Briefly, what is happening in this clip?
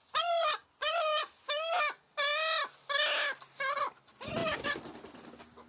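Broody hen calling in protest over her egg.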